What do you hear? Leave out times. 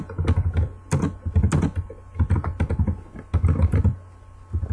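Typing on a computer keyboard.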